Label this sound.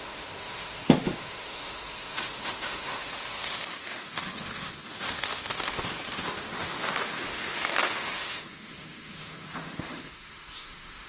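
cling film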